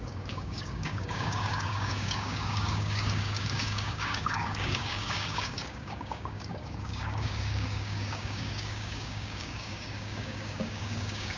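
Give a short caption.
Water from a kitchen sink's pull-down sprayer rinsing a small dog's wet coat and running and dripping down into the sink. The spray gets louder in a few stretches as it comes on harder.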